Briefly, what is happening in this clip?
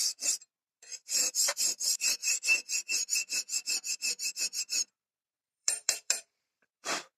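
Hand file scraping along the edge of a steel knife blade cut from a plough disc and clamped in a vise: runs of quick rasping strokes broken by short pauses, with a faint steady ring under the longer runs. The steel is still annealed, and the edge bevel is being filed in by hand before hardening.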